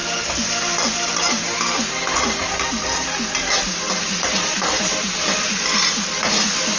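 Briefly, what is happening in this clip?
Sliced onions sizzling in hot oil in a kadai while a metal spatula stirs them, with frequent scrapes and taps of the spatula against the pan over a steady hiss.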